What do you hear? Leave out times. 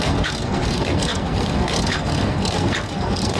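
Vintage stationary engine running.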